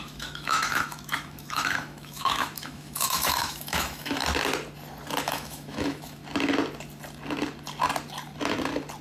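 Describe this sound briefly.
Thin flakes of white ice crackling and clinking as fingers stir and press them in a tray, with a few louder crunches.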